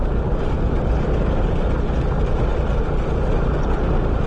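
Motorcycle engine running while riding at a steady pace, with heavy wind rush on the action camera's microphone. A low engine hum grows stronger near the end.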